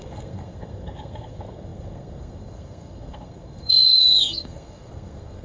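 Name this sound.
dog whistle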